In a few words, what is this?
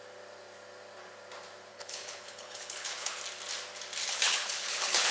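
plastic bag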